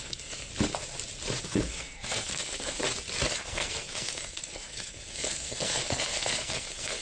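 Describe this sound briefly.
Bubble wrap and a plastic bag crinkling and rustling as they are handled and pulled off an item, with irregular sharp crackles throughout.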